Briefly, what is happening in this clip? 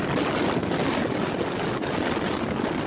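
Motorcycle cruising at highway speed, with wind buffeting the microphone over a steady engine and road drone.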